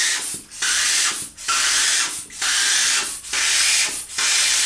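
Pump sprayer misting aftershave lotion onto the face, a short hiss with each squeeze. About six sprays come in a steady rhythm, roughly one a second.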